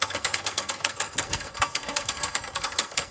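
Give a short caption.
1935 Imperial 'The Good Companion' No. 1 manual portable typewriter being typed on.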